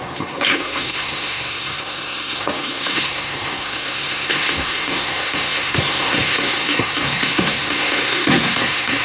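Sliced onions sizzling in hot ghee in a pressure cooker. The sizzle starts suddenly about half a second in as the onions drop into the fat and holds steady, with a few sharp knocks near the end.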